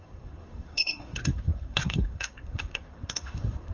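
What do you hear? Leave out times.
Small hand ratchet clicking in short, irregular runs as it turns the bolts of a two-piece brake rotor, snugging the ring to its hat.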